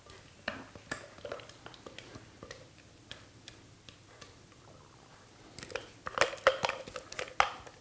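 Spatula scraping thick dressing out of a blender jar, with scattered light taps and knocks against the jar that come thicker and louder in the last few seconds.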